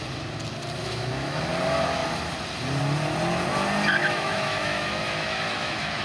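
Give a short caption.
Subaru Impreza WRX wagon's turbocharged flat-four engine revving up and down as the car slides on a wet skidpan, over the hiss of tyres and spray on the water-covered surface.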